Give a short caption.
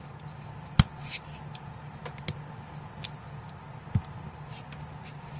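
Small plastic building bricks clicking as they are pressed and snapped together by hand.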